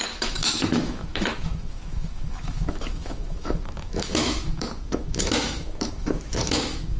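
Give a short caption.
Hand-held glass cutter scoring and snapping small strips of mosaic glass: a string of sharp clicks and snaps at irregular intervals, over a low steady background hum.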